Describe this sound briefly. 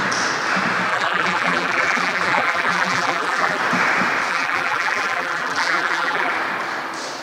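Audience applause.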